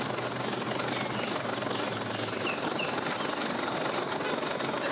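An engine idling steadily with a low hum, and two short high chirps about two and a half seconds in.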